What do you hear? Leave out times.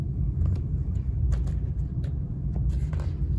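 Steady low rumble of room background noise.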